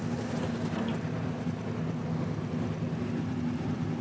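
Steady low mechanical hum from an unseen machine or engine, with a faint click about half a second in.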